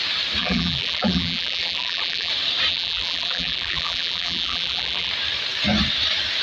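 Onions frying in a pan with a steady sizzle, while a spoon stirs them. A few stirring strokes scrape and knock against the pan, about half a second in and again near the end.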